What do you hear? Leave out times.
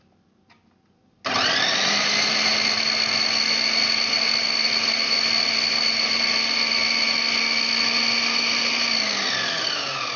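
Electric food chopper: two clicks as the bowl is set on its base.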